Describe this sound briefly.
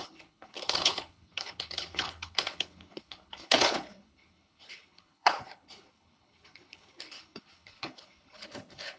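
Clear plastic packaging being handled and opened.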